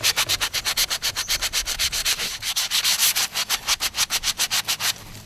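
Sandpaper rubbed briskly back and forth by hand along the edge of a StarBoard (HDPE plastic) plate, about five or six scratchy strokes a second, with a brief pause near the end. It is smoothing the rough-cut edge of the plate.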